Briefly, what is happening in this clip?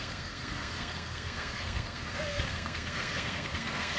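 Steady rumble and hiss of a chairlift ride: the haul cable running over a tower's sheave wheels as the chair passes the tower, growing gradually louder.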